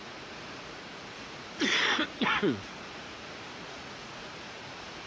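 Steady hiss of heavy monsoon rain, with a person coughing twice in quick succession about one and a half seconds in.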